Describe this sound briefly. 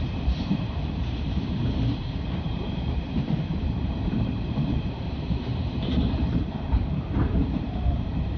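Hanshin 9000 series electric train running at speed, heard from inside the front car: a steady rumble of wheels on rail, with a few sharp clicks over rail joints and a faint steady high whine.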